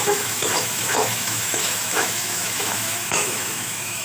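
Masala sizzling in hot oil in a metal kadai while a steel spoon stirs it, scraping and clicking against the pan; the loudest knock comes about three seconds in. The masala is fried through.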